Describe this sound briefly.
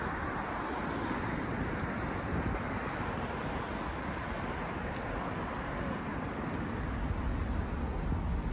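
Road traffic going by.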